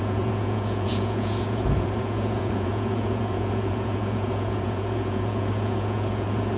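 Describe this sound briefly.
A steady low machine hum with a band of hiss under it, unchanging throughout, with a few faint light clicks on top.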